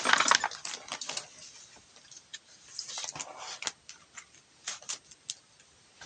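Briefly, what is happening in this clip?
Plastic card-sleeve pages in a ring binder being handled and turned.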